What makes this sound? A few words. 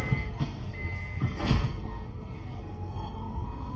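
metro train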